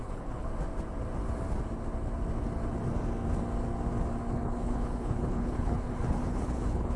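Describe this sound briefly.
Motorcycle running flat out at highway speed, around 110–120 km/h: a steady engine note under heavy wind rush on the microphone.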